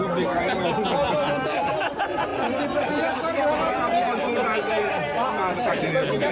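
Several men talking over one another in lively, overlapping chatter.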